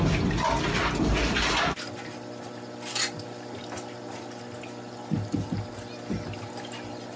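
Water dripping and splashing as it is shaken out of a dirty aquarium filter cartridge just pulled from the filter. The sound cuts off suddenly about one and a half seconds in, leaving a faint steady hum with a short hiss and a few soft knocks.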